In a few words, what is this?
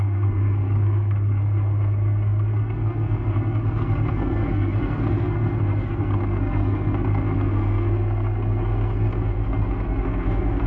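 ATV engine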